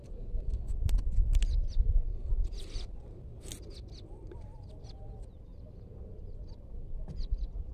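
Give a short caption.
Small clicks and scrapes of hands working a grafting knife and a roll of electrical tape at a taped graft on a grapevine trunk.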